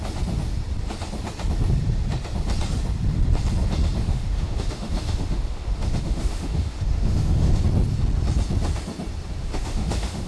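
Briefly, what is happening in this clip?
Container freight train, hauled by an EH500 electric locomotive with a long rake of container flat wagons, passing through a station without stopping.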